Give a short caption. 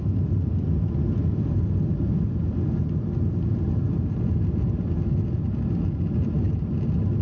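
Steady low rumble of a Boeing 777-200's twin jet engines and the rushing air, heard inside the passenger cabin during the climb after takeoff.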